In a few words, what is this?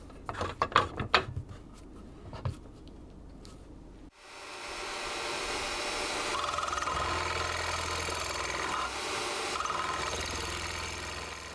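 drill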